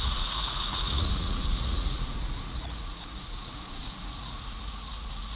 Sasiono, Morska Street - faucet
hiss of a faucet attached to a pipe sticking out of the ground.
Poland, 17 August 2015, 14:03